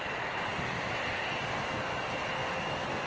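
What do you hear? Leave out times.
Airbus A300 freighter's jet engines at takeoff power as it climbs away: a steady rushing jet noise with a thin, steady high whine over it.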